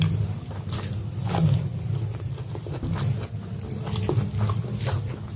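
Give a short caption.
Close-miked chewing and wet mouth clicks as a person eats a handful of rice and mutton curry.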